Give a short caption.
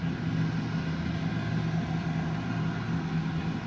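John Deere combine and the tractor pulling its grain cart running side by side while the combine harvests soybeans and unloads on the go: a steady, unbroken diesel engine hum.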